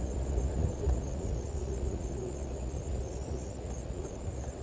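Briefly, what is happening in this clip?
Insects trilling steadily in a high, pulsing chorus.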